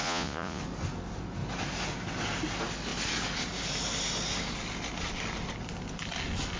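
Paper towels torn off a roll and handled: a sharp rip near the start, then paper rustling and crinkling for a second or two in the middle, with a few more short crinkles later.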